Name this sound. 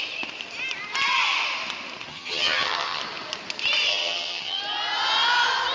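children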